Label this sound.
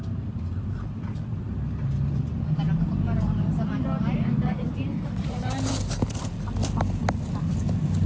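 van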